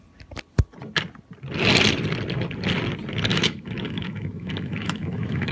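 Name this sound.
toy train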